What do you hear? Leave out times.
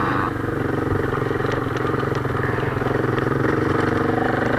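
Motocross bike engine running under load.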